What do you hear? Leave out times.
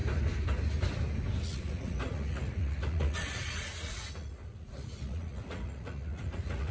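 Covered hopper cars of a unit grain train rolling over a steel railroad bridge.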